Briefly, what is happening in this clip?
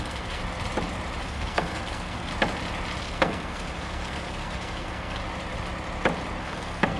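Truck-mounted crane's engine idling steadily throughout.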